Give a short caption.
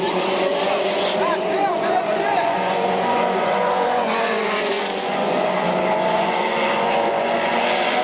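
A pack of Pro Stock race cars running laps on a dirt oval, several engines at once, their notes rising along the straights and falling as the drivers lift for the turns, over and over.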